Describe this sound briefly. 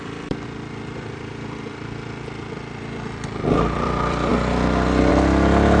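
Small portable generator engine running steadily at a low speed.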